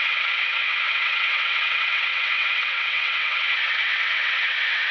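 Recreated diesel railcar engine idling sound from an ESU LokSound V3.5 DCC sound decoder in a KATO HO-scale KiHa 82 model, played through the model's small speaker. The idle runs steadily.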